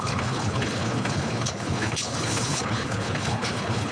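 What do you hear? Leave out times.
Old stationary engine running steadily with a low rumble and a few irregular sharp knocks.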